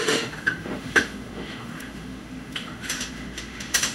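A spoon clinking and scraping against a cereal bowl in a few scattered, sharp strikes.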